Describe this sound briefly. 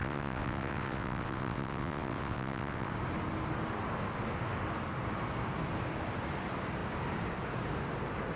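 Airbus A330-300 jet airliner on final approach: the steady roar of its engines and airflow.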